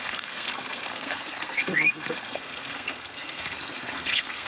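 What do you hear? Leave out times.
Tap water pouring steadily into a metal basin while a crested myna bathes in it, splashing.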